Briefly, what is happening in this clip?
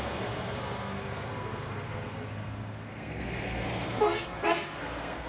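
Road traffic passing, with vehicle horn toots.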